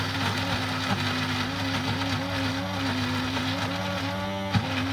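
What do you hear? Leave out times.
Electric blender running steadily, grinding a spice paste for a fish curry.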